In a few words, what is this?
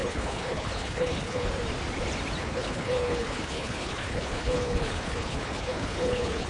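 bird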